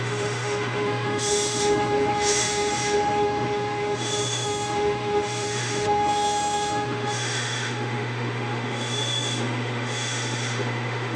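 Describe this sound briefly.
Metal lathe running with a steady hum, spinning a pool cue's ferrule and tip.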